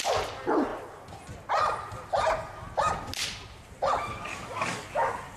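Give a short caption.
Fila Brasileiro barking repeatedly at a protection-training helper.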